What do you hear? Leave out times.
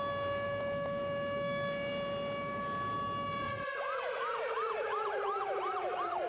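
A civil defense siren sounds one long, steady tone.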